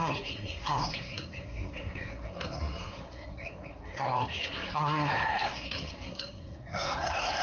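White domestic geese honking a few times in short bursts, with the thin high peeping of their goslings running underneath, and a longer noisy rasp near the end.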